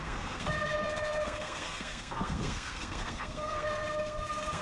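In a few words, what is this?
bike brakes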